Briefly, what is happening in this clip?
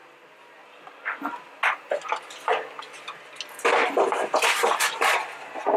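Plastic model-kit sprues being handled: light clicks and rattles of the hard plastic frames knocking together.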